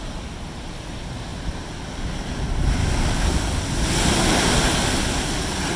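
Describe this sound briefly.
Big ocean waves breaking on a rocky shore.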